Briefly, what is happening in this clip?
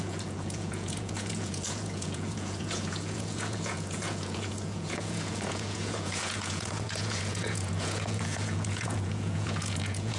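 Flat-coated retriever puppy chewing and worrying a toy octopus.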